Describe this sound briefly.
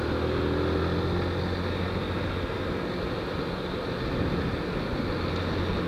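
Small motorcycle engine running as the bike rolls through traffic.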